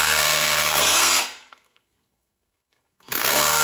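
Makita SDS rotary hammer chiselling out plaster and brick for a socket box recess. It runs in two bursts: one of about two seconds, then a pause, then a second burst starting a little past halfway.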